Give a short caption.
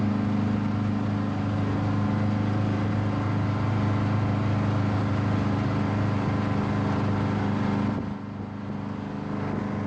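Detroit Diesel 8V71N two-stroke V8 of a 1982 Hahn fire truck running under way, heard from inside the cab.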